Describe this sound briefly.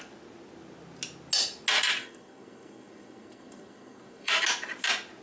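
Metal kitchen tongs clinking against a broiler pan and a slow cooker as chicken wings are picked up and dropped in one at a time.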